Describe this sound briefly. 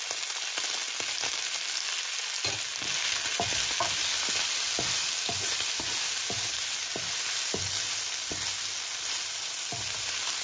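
Diced liver, sausage and vegetables sizzling steadily in a hot frying pan, stirred with a wooden spoon that scrapes and knocks against the pan.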